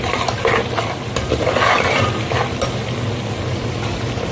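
A metal spoon stirring and scraping around a pot of cream being rendered into desi ghee, with irregular clicks of the spoon on the pot over a steady sizzle of the mixture frying in its own butterfat as the milk solids dry out.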